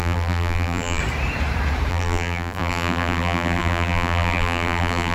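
Outdoor park ambience: a steady low rumble with a few faint, short bird chirps over it.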